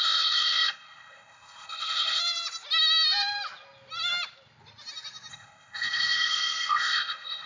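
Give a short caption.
Young goat kids bleating over and over.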